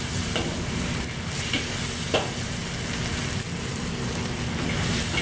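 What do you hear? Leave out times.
Snow peas and beef frying in a hot wok with a steady sizzle, while a metal wok spatula and ladle scrape and clink against the pan in quick, irregular strokes as the stir-fry is tossed.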